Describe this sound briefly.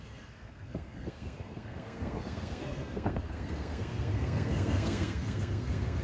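Double-stack container freight train rolling past close by: a steady low rumble of steel wheels on rail, with clicking over the rail joints and brief high wheel squeals now and then.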